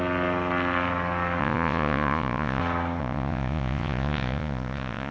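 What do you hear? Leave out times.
Single-engine floatplane's propeller engine droning steadily as it flies past, its pitch slowly sliding as the plane passes and banks.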